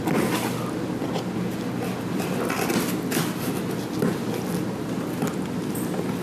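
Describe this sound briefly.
Scissors snipping and scraping along the packing tape on a cardboard shipping box, in irregular clicks with the cardboard rustling.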